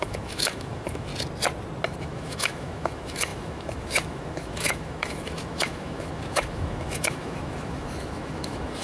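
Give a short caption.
Habilis Bush Tools Trapper knife shaving down a split wooden board, carving a bow-drill hearth board.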